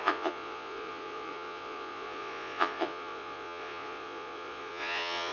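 Push-button control knob on a Monoprice Select Mini V2 3D printer clicking in two quick pairs, each a press and release: one pair under half a second in, another about two and a half seconds in. A steady hiss and hum runs underneath.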